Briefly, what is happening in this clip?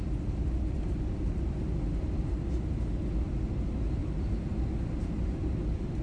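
Steady low rumble of engine and airflow noise heard inside the cabin of an Airbus A321neo airliner on final approach to landing.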